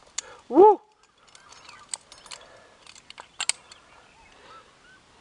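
Sharp metallic clicks of carabiners as a quickdraw is clipped to an anchor bolt and gear is handled, the clearest two close together a little past the middle. About a second in, one short, loud call that rises and falls in pitch.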